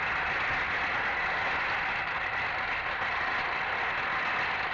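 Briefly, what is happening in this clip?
Shopping cart being pushed over parking-lot asphalt, a loud steady rattle of its wheels and wire frame.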